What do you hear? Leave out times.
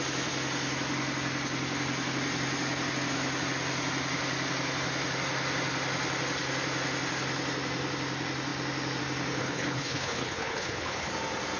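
Large band sawmill running steadily with a constant motor hum, its blade sawing through a teak log.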